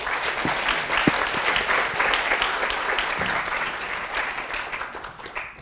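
Audience applauding, a dense patter of many hands clapping that tapers off near the end.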